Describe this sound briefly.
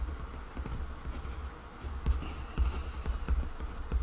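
Ballpoint pen writing on a small paper slip: faint, irregular scratching with small taps, over a low hum.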